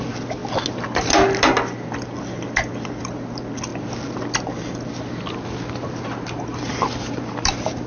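A man chewing raw beef liver close to the microphone: a burst of loud mouth clicks and smacks about a second in, then scattered single clicks as he keeps chewing.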